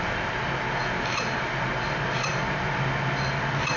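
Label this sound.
sharpening stone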